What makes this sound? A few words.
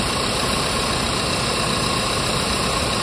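grape harvester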